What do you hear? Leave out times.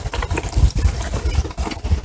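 Bicycle tyres crunching over a gravel path, with dense crackling clicks and an uneven low rumble throughout.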